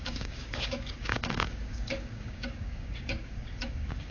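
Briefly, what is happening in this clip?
Kienzle pendulum wall clock ticking steadily, its escapement giving an even tick-tock.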